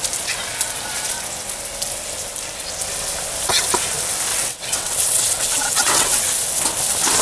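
Dry grass stalks rustling and crackling as hands sort and bunch them into a broom bundle, with a sharp snap a little past three seconds in and louder rustles near the end.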